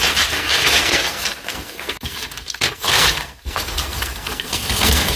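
Newspaper rustling and crinkling as it is handled and wrapped around a bundle of dry twig cuttings, with the brittle twigs rattling against it. The loudest crinkle comes a little after the middle.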